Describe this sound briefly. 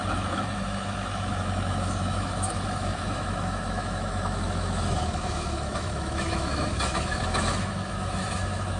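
Heavy diesel engine of earth-moving equipment running steadily at a low, even pitch.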